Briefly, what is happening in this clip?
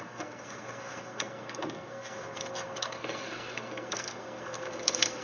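A knife slitting and scraping the plastic sheathing off electrical cable, heard as faint scratching with scattered small clicks and the rustle of the cable being handled.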